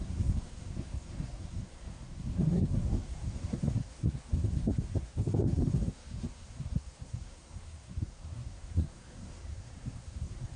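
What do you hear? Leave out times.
Wind buffeting the microphone: an irregular low rumble that surges in gusts and drops away between them.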